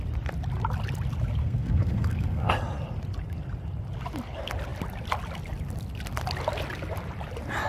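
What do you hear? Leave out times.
Sea water sloshing and splashing around a camera held at the water's surface during a swim, over a steady low rumble of waves and wind on the microphone.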